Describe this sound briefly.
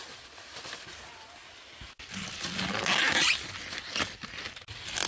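Dry corn leaves and husks rustling and crackling as they are handled, with scattered sharp snaps and tearing sounds.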